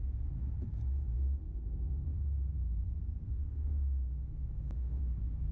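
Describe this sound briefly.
Car engine and road rumble heard from inside the cabin: a loud, steady low drone.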